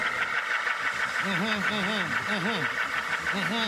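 Congregation shouting in response to the preacher. From about one and a half seconds in, one voice stands out, calling in repeated rising-and-falling phrases.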